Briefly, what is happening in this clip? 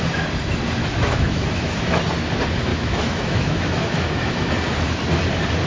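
Freight train's open-top hopper cars rolling past, steel wheels clacking over the rail joints in a steady, loud rumble of rolling noise.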